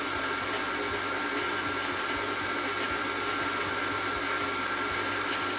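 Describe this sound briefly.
A pillar drill's 1.5 kW electric motor runs steadily through its belt and a 6:1 reduction tapping head, turning in reverse to back a very fine tap out of the workpiece with no strain.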